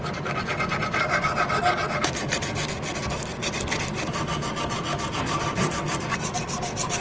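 Sandpaper, backed by a file, rubbed back and forth over an iron trigger guard held in a vise. It makes a rhythmic scratching of quick, even strokes that smooths file marks out of the metal.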